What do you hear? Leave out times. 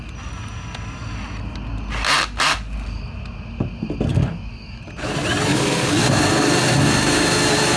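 Ryobi cordless drill running a step drill bit into the car's fender, cutting a hole to size for a rivnut.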